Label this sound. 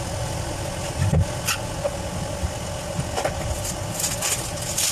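wooden spoon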